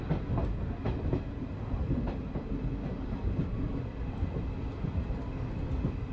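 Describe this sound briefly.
Passenger train coaches running along the rails into a station, heard from aboard: a steady low rumble with a few scattered wheel clacks over rail joints.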